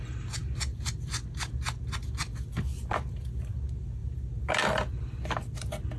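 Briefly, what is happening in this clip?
A craft dauber dabbing colour onto paper pieces.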